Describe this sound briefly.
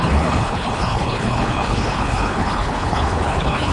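Garden ambience: a steady background hiss and low rumble with faint, scattered bird chirps.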